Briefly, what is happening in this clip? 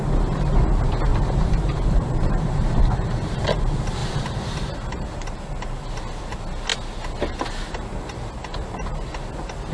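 Low rumble of a slow-moving car heard from inside the cabin.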